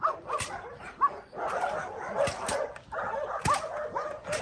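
Belgian Malinois barking aggressively at a decoy in protection training: a rapid run of short, sharp barks, about two a second.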